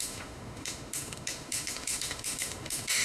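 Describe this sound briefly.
Ratcheting PVC pipe cutter working through 3/4-inch PVC pipe.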